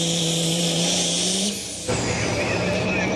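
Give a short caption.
Dodge Ram diesel pickup engines held at high, nearly steady revs under full load while pulling a weight sled, the pitch wavering slightly.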